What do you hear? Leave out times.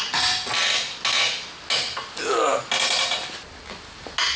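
Manual tubing bender working a steel tube as its long handle is pulled.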